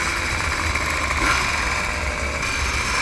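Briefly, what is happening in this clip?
Motorcycle engines in a group ride, heard from a rider's own bike, with wind rumble on the microphone.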